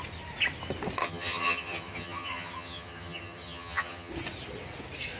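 A cleaver chops through an onion onto a wooden chopping board once, sharply, right at the start, followed by a few lighter knocks of the knife on the board about half a second in and one small click about three and a half seconds in. Between these there is a low background with faint bird chirps.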